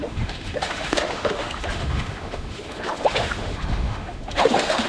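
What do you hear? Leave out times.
Shallow water splashing and sloshing as a big bluefish is released by hand, with wind rumbling on the microphone.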